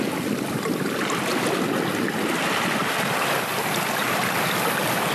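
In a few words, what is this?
waves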